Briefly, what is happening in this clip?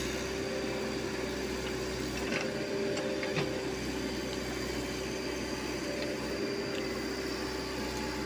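Komatsu PC75UU mini excavator's diesel engine running at a steady hum while it digs.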